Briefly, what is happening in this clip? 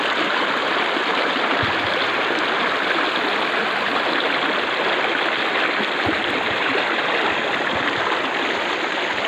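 Small, shallow, fast stream rushing and splashing over stones: a steady, full water noise that grows gradually a little quieter over the half minute.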